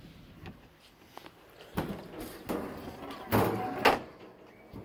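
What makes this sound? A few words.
cabinet door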